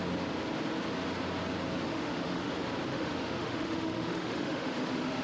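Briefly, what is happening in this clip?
Ship's engine-room machinery running steadily with the main engine stopped and the boilers in operation: a loud, constant hum carrying several steady tones.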